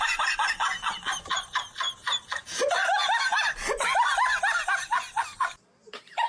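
A person laughing in quick repeated bursts, with a brief pause about five and a half seconds in and louder bursts near the end.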